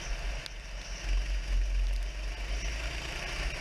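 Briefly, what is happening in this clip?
Racing kart engine heard from on board, rising and falling as the throttle is opened and eased through the corners, with wind buffeting the camera microphone.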